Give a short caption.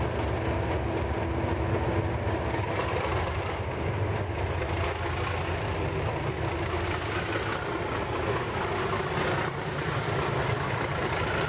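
Class 37 diesel locomotive's English Electric V12 engine running loud and steady as it pulls a test train away past the platform, with the train rolling by.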